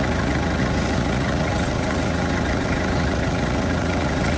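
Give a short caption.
A vehicle engine idling steadily.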